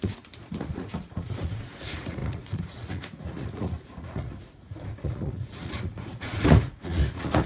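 Irregular knocks and shuffling of things being handled and moved on the floor, with a louder thump about six and a half seconds in.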